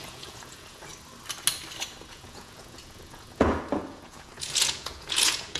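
A pan of clams simmering softly in white wine and tomato. About three and a half seconds in there is a single sharp knock as the wine bottle is set down on the counter. Near the end the clam shells clatter and scrape as they are stirred with a wooden spoon.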